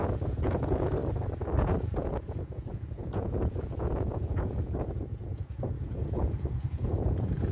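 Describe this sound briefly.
Small motorcycle engines running at idle close by, a steady low rumble, with people talking indistinctly.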